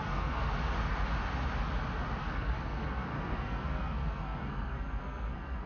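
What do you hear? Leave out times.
Jet airliner passing low overhead.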